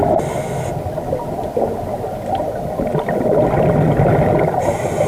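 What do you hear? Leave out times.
Scuba diver breathing through a regulator underwater: each breath brings a short hiss and a bubbling rumble of exhaled air, about five breaths at a slow, even pace.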